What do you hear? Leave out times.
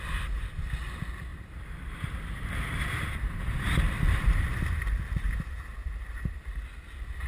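Skis hissing and scraping over packed snow during a downhill run, with wind buffeting the microphone.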